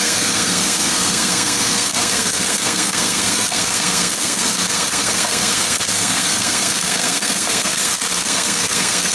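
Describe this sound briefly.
Shop vac running steadily, drawing air through a homemade air-column separator: a constant rush of air with a steady whine. Scattered ticks come from cracked black walnut pieces knocking about inside the column.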